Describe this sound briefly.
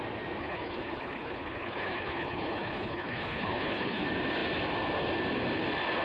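GE CF6-80E1 turbofans of an Airbus A330-300 on the landing rollout: a steady engine whine whose high tone slowly falls in pitch.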